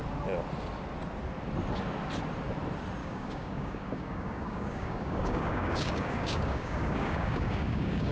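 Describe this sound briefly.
Street traffic ambience.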